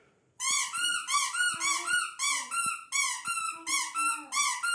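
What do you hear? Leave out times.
Squeaky rubber toy squeezed over and over.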